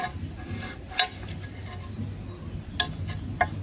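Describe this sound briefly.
Small knife cutting and snapping florets off a banana flower. About ten sharp clicks come at irregular intervals.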